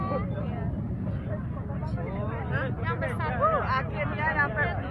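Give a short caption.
Crowd chatter: many people talking and calling out at once, several voices overlapping, over a steady low rumble.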